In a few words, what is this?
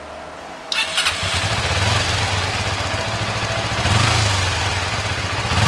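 motorcycle engine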